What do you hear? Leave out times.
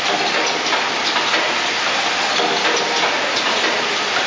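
Automatic clothes-peg assembly machine running: a steady, dense clatter of small plastic parts rattling through its vibratory bowl feeders, with rapid clicking from the assembly station.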